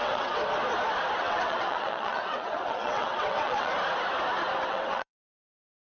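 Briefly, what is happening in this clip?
Loud crowd noise: many voices laughing and shouting at once.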